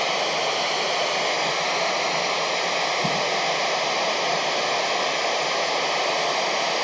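FM receiver static from a Kenwood handheld radio tuned to the 2-metre amateur band: a steady, loud hiss that starts suddenly as the voice transmission drops out. The open squelch is passing noise with no signal being received.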